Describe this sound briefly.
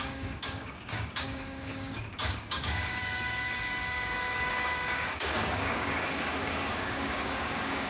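Laser printer-copier printing a sheet of ceramic transfer paper.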